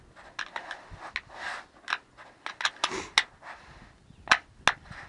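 Irregular sharp metallic clicks of a small hand wrench working the screws of a stainless drip rail on a squarebody Chevy truck's roof edge, metal on metal. Two louder clicks come close together a little under four and a half seconds in.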